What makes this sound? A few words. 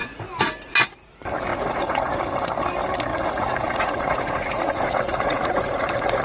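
boiling curry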